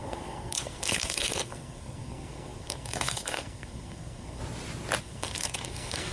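Plastic-wrapped vinyl LP jackets being handled: faint crinkling and rustling of the plastic and cardboard in a few short bursts, with a brief tick near the end.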